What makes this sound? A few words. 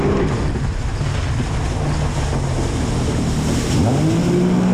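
jet ski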